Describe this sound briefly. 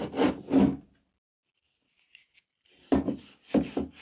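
Fingers scraping and pulling sticky ground toothpaste out of a steel meat grinder's barrel, in three short bursts of rubbing, sticky handling sounds with pauses between them.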